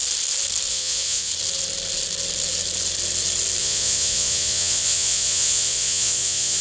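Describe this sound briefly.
Vehicle engine heard from inside while pulling away and accelerating through the gears.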